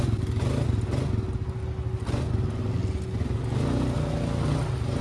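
ATV engine running under throttle while the four-wheeler is ridden through mud, heard from the rider's seat; the engine note rises and eases with the throttle.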